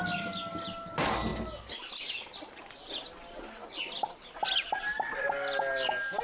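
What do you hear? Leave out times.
Farmyard ambience of chickens clucking and small birds chirping.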